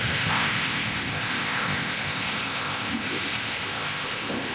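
A steady, even hiss that stops near the end.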